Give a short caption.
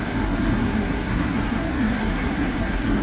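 Steady low rumble of arena ambience from a televised show-jumping broadcast, heard as the TV's sound recorded in the room.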